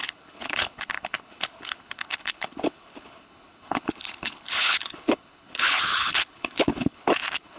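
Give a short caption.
Hands handling and fitting small plastic and wooden parts on a wooden tabletop: scattered clicks, taps and scrapes.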